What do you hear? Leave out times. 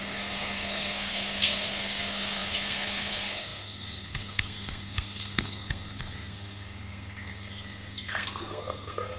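Water running from a tap into a bathroom basin, splashing as a towel is soaked under the stream.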